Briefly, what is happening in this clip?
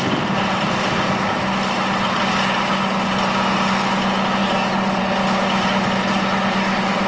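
Simulated diesel engine sound for a scale-model Monighan 10W dragline, running steadily at an even pitch.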